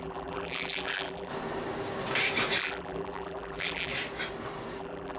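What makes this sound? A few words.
knife cutting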